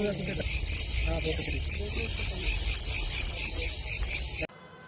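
Crickets chirping in a pulsing rhythm, about two chirps a second over a steady high trill, with faint voices underneath; the sound cuts off suddenly near the end.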